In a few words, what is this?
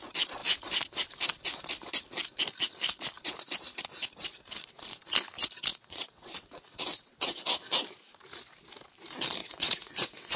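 fish scaler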